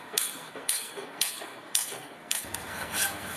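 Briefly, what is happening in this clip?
Snow Peak copper-head peg hammer driving a metal peg into the ground: one strike.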